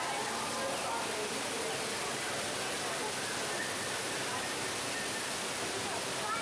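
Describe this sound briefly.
Steady rush of a waterfall's falling water, with a faint murmur of people's voices underneath.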